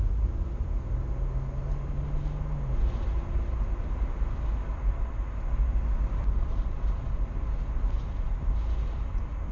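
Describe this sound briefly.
Car driving on the road, with a steady low rumble of tyres and engine picked up by a dash cam.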